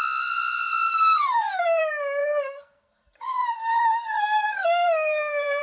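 A husky howling: a long, high howl that holds its pitch, then slides down and stops about two and a half seconds in. After a short break a second, lower howl falls in pitch and wavers toward the end.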